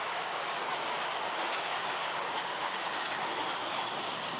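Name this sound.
train wagons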